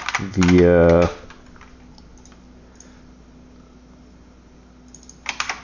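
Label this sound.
computer keyboard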